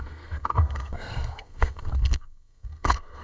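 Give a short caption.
Air rifle and its scope-mounted camera being handled: irregular clicks, knocks and rubbing over a low rumble.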